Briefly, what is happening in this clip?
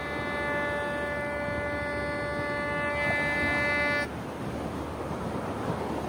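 Metal detector sounding a steady, buzzy target tone as its search coil passes over buried metal in wet beach sand.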